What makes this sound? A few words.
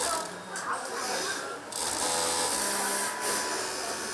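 sewing machine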